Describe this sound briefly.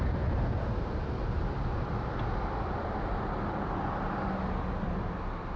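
Steady road noise of a car driving: a low rumble with a hiss of tyres and wind.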